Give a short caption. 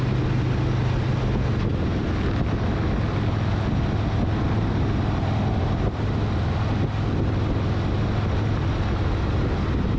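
Harley-Davidson V-twin motorcycle engine running at riding speed, with wind rushing over the microphone.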